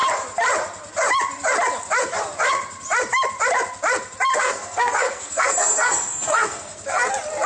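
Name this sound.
dog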